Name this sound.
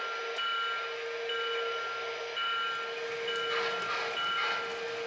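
model train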